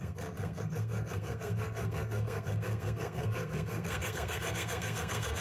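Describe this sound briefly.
Small hand hacksaw sawing through a metal front-sight blank held in a mitre box, cutting off the excess height of the sight.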